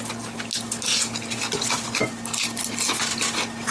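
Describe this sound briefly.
Metal spoon and chopsticks clinking and scraping against a ceramic bowl during a meal: short, irregular clinks scattered throughout, over a low steady hum.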